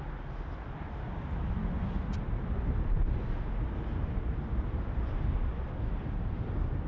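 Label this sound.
jet airliner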